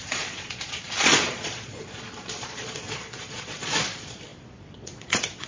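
Plastic packaging crinkling and rustling in the hands in a few short bursts, the loudest about one and a half seconds in.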